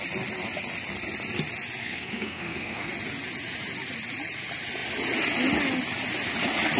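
Swimming-pool water splashing and lapping around a person in the water, with a steady wash that gets louder about four and a half seconds in. Faint voices can be heard underneath.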